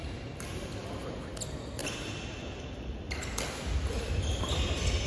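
Badminton play on a wooden sports-hall floor: short high shoe squeaks, scattered sharp knocks of racket hits and footfalls, echoing in a large hall. A low rumble grows louder about three and a half seconds in.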